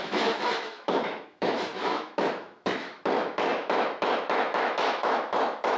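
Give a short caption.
Hand sawing through a composite gear-door panel.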